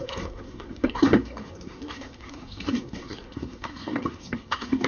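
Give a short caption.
Shiba Inu splashing and pawing at water in a drinking bowl: irregular splashes and slaps.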